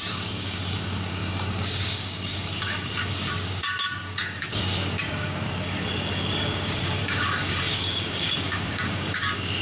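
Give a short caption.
Noodles and a roti frying on a large flat iron griddle (tawa), with a metal spatula clicking and scraping against the pan now and then as the noodles are stirred. A steady low hum runs underneath.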